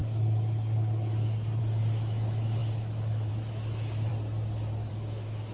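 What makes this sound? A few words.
engine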